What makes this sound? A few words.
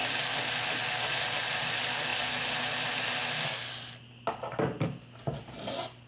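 electric screwdriver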